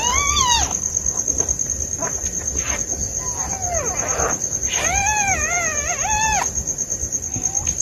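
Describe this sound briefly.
Newborn kittens mewing faintly.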